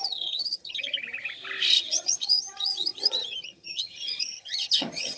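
Caged white-shouldered starling (jalak kapas) singing hard, a fast, varied, toy-like run of chirps, whistled glides and rapid trills with hardly a break.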